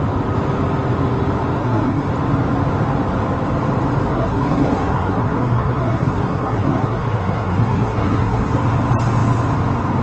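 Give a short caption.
Steady road and engine noise inside a car cruising on a motorway, growing slightly louder, with a few faint clicks.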